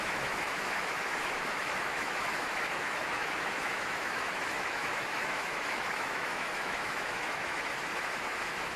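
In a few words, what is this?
applause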